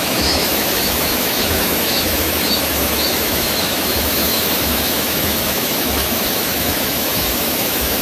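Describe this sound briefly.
Mountain stream flowing over rocks: a steady rush of water.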